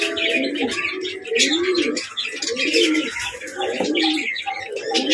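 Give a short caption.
Domestic pigeons cooing over and over, each coo a low call that rises and falls, several birds overlapping.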